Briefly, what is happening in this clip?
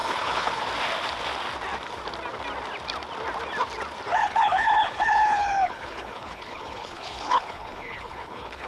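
A large flock of free-range native chickens clucking and calling.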